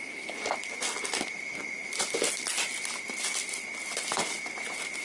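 Brown paper wrapping and tape being peeled and torn off a small parcel by hand: irregular crinkling and crackling, with a sharp snap about four seconds in.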